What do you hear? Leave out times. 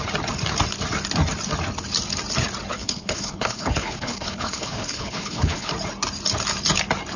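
Wire whisk beating a butter, honey and yogurt batter in a stainless steel mixing bowl: a fast, dense rattle of the wires against the steel that grows louder.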